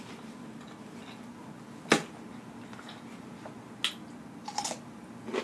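A crisp bite into a raw cucumber spear, with a sharp crunch about two seconds in, followed by several softer crunches as it is chewed.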